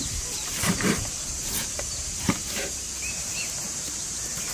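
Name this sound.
knife cutting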